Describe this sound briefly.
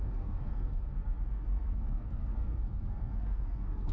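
Steady low rumble of a vehicle driving at highway speed, heard from inside the cab.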